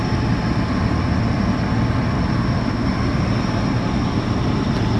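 Natural gas compressor station running: the loud, steady drone of its compressor engines, a deep rumble with a thin high whine held constant above it.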